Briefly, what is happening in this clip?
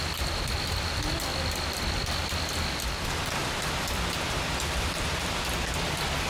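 Steady rain falling on garden leaves and a small pond.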